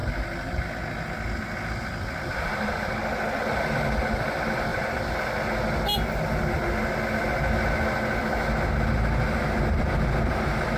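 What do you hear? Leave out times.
Bobcat T770 compact track loader's diesel engine running under load as the machine is worked, the sound swelling and easing with the work.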